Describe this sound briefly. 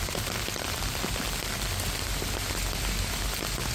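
Steady rain falling on leafy garden plants and the ground, with many individual drop hits sounding sharply close by. A soft low rumble comes and goes underneath.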